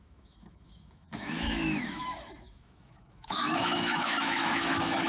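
Titan electric pressure washer's motor starting up briefly, winding up and down in pitch, then stopping. About three and a half seconds in, it starts again and runs steadily under the loud hiss of the water jet spraying from the lance.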